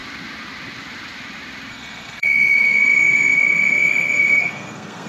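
A Brussels metro train's door-closing warning: one steady high beep, about two seconds long, starting about two seconds in. Before it comes the faint, fading rumble of a tram moving away.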